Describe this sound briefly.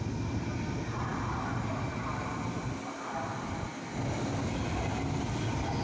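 A CRH380B high-speed electric multiple-unit train rolling away along the platform: a steady rumble of wheels on rail with a faint high whine, slowly growing quieter as it recedes.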